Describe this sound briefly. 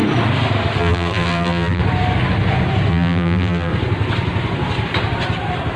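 Small motorcycle engine running steadily at low speed.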